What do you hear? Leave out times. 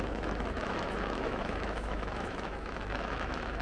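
Fireworks display: a continuous low rumble of bursts with many fine crackles over it, slowly fading.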